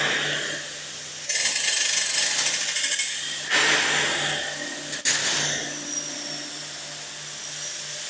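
A handheld power tool worked on a steel frame in three bursts of a second or so each, with a sharp click about five seconds in, over a steady hum of shop machinery.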